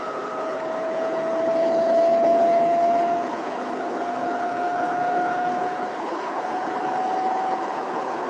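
City bus under way, heard from inside the passenger cabin: a steady drivetrain whine that rises slowly in pitch over continuous road and engine noise, growing louder about one and a half seconds in and dropping back about three and a half seconds in.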